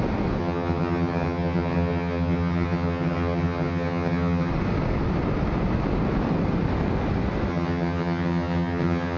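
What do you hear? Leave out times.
Wind rushing over the microphone and the steady drone of a 2002 Yamaha FZ1's carbureted inline-four with an aftermarket exhaust, cruising at highway speed.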